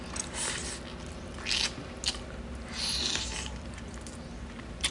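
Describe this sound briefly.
Close eating sounds: a person biting and chewing meat off a stewed chicken drumstick.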